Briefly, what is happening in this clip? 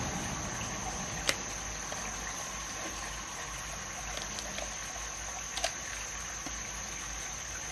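Steady high-pitched insect trilling.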